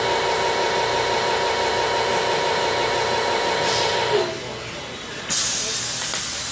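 Automated circle welding machine's motors and blower running with a steady whining drone as it cycles back to its home position. About four seconds in the drone winds down with a falling pitch, and a clunk follows a second later, then a few light clicks as the machine comes to rest at home.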